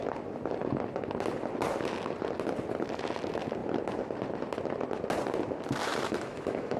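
Many fireworks and firecrackers going off at a distance and overlapping: an irregular barrage of bangs and sharp pops, several a second, with a thicker burst of crackling a little past five and a half seconds in.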